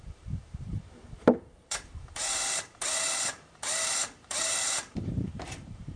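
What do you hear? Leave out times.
A large slabbed log being turned over on a sawmill's steel bed: low rumbling and sharp wooden knocks.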